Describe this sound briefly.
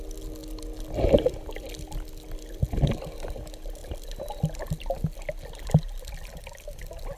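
Underwater bubbling and gurgling of a scuba diver's exhaled breath heard through a camera housing.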